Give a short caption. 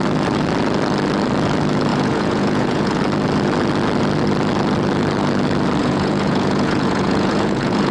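Single-engine light aircraft's engine and propeller running steadily in flight, with a steady rush of air over the airframe.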